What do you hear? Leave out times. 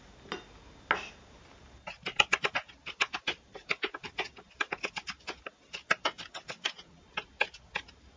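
Chef's knife cutting vegetables on a wooden cutting board.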